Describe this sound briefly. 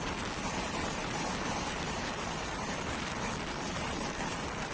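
Steady rush of wind and rumble of a fast-moving express train, heard from on board with wind buffeting the microphone. It begins abruptly after a short break.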